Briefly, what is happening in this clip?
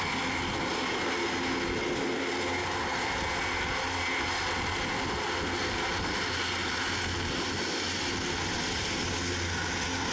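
Airbus A400M Atlas's four turboprop engines running at low power while the aircraft taxis and turns on the runway. The sound is a steady propeller drone with a steady high whine, and the level holds even throughout.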